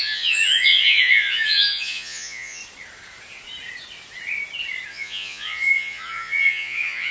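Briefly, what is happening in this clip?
Outdoor birdsong: several birds chirping and singing in overlapping bouts of short rising and falling notes.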